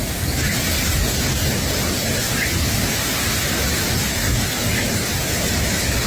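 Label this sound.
bird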